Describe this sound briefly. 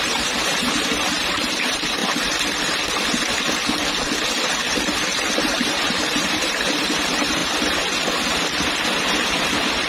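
Falling water splashing onto water: a loud, steady, dense hiss with no let-up or change.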